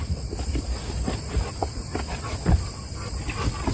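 Feet working into rubber rain boots on a doormat over a wooden porch: irregular soft thumps and scuffs, the loudest near the end, over a low rumble.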